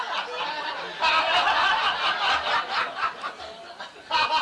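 An audience laughing and chuckling, with a fresh, louder wave of laughter about a second in.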